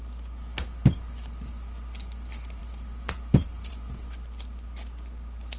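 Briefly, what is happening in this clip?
Trading cards and packs being handled on a tabletop.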